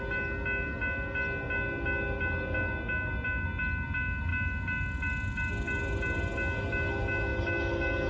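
Railroad grade-crossing warning bell ringing steadily at about two strokes a second, sounding because a train is approaching the crossing. About six seconds in, a lower, steady sound from the approaching train joins it.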